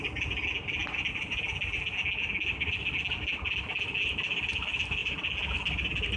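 A dense chorus of frogs calling, a continuous fast trilling, over the low steady rush of floodwater running across the road.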